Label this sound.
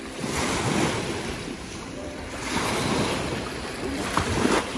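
lake waves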